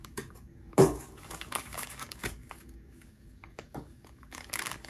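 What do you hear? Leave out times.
Cardboard box opened and a bundle of bungee cords with hooks and paper tags unpacked by hand: stretches of rustling and crinkling of cardboard and paper.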